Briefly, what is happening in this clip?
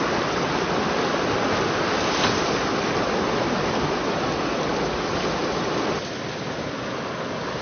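Steady outdoor rushing noise, like running water or wind, in several stretches that switch abruptly from one to the next.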